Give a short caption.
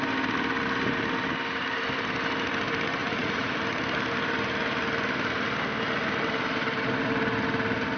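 Kubota ZT155 single-cylinder diesel engines on two-wheel walking tractors, running steadily while pulling a trailer through deep mud.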